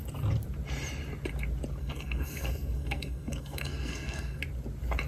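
A person chewing a mouthful of firm baked cheesecake, with small soft mouth clicks, over a low steady hum.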